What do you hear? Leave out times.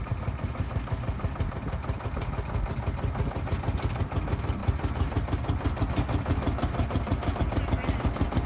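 Vintage Marshall single-cylinder two-stroke diesel tractors driving past one after another, each engine beating out a fast, even rhythm.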